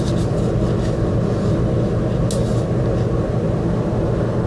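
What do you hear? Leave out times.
A steady low background hum, with a few brief rustles and clicks as a cardboard LP lyric sheet is handled.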